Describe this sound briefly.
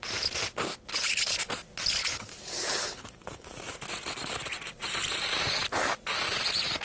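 Mechanical pencil loaded with squeaky lead scribbling back and forth on lined notebook paper, a scratchy squeaking with each stroke, picked up by a microphone lying on the page.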